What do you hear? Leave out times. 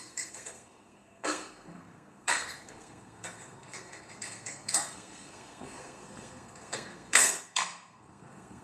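An aluminium pressure cooker, its lid and steel pots being picked up and set down on a gas stove and counter. Irregular metal clattering and knocking, with about a dozen louder knocks among lighter clinks.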